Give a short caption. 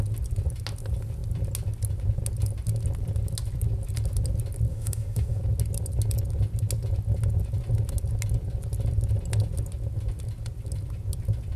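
Large fire burning: a steady low rumble of flames with irregular sharp crackles throughout.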